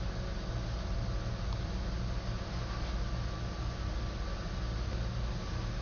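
Steady low hum with an even hiss: the recording's background noise, with no other event standing out.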